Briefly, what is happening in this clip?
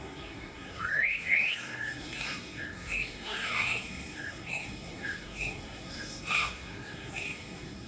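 Hill myna calling.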